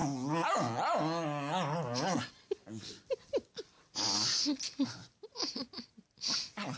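Small wire-haired terrier vocalizing in play: wavering growl-whines for the first two seconds or so, then short snuffles and a huff about four seconds in, and a steady growl again near the end.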